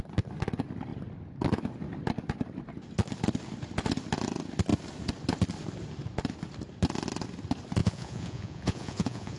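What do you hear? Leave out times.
Consumer fireworks cakes and mines firing in a continuous barrage.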